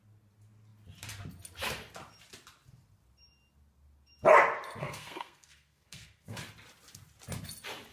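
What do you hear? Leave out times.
Border collie barking.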